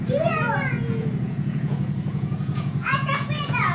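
Children's voices, a short high-pitched utterance about half a second in and a burst of chatter near the end, over a steady low mechanical hum.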